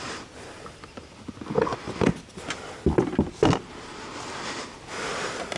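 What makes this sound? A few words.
ATV seat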